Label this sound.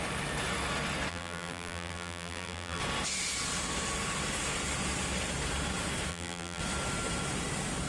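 train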